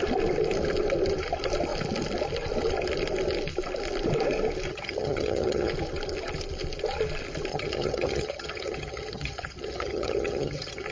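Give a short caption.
Water heard underwater through an action camera's waterproof housing: a continuous muffled, churning wash.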